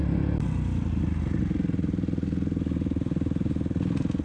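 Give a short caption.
Dirt bike engine running under load, its revs rising and falling over and over as the throttle is worked.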